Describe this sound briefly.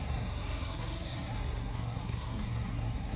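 AGCO Allis garden tractor engine running steadily as the tractor drives across the garden, growing louder as it comes closer.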